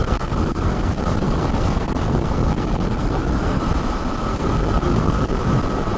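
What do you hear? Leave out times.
Wind noise inside a motorcycle helmet at road speed, picked up by a microphone beside the rider's ear: a loud, steady rush.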